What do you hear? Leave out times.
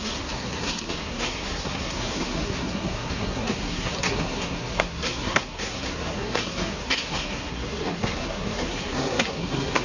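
Loaded freight train of covered hopper cars rolling past close by: a steady rumble of steel wheels on the rails, with irregular sharp clicks and knocks as the wheels cross the track.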